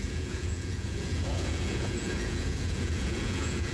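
Loaded coal hopper cars of a freight train rolling past on jointed track, with a steady low rumble of steel wheels on the rails.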